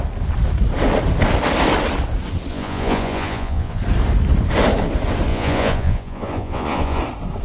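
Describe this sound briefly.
Snowboard sliding and carving on groomed snow.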